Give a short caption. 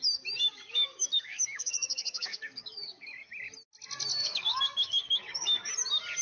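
Oriental magpie-robin (kacer) singing nonstop: a varied stream of loud whistles, chirps and slurred notes, broken several times by fast, buzzy trills.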